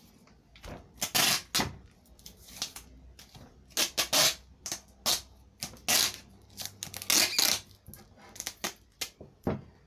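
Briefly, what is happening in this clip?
Duct tape being pulled off the roll and torn while wrapping a football: many short, irregular ripping bursts.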